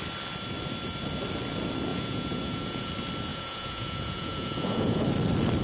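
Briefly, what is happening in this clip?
Onboard sound of an Align T-REX radio-controlled helicopter in flight, heard from the camera mounted on it: a steady high-pitched whine over a constant rushing noise from the rotors and wind.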